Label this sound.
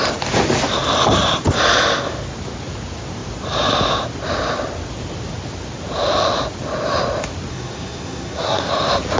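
breathing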